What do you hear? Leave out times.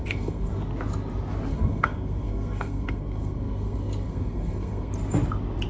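A child eating with a metal spoon from a plastic cup: a handful of small, scattered spoon clicks and soft mouth sounds over a steady low hum.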